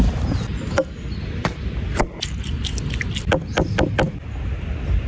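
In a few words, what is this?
wood taps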